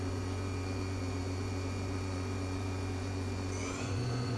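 The Cat 40 Big Plus spindle of a Hyundai WIA F400 vertical machining center running at 5,500 RPM, a steady, quiet motor hum and whine. About four seconds in, its pitch steps up as the spindle speeds up to the next set speed.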